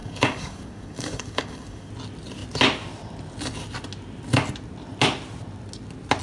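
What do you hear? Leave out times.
Kitchen knife chopping bell pepper on a thin plastic cutting board: about nine sharp, separate knocks at an uneven pace.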